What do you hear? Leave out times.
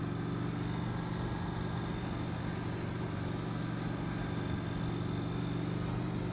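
Honda Shadow 750 V-twin engine running steadily under way, with wind noise on the microphone.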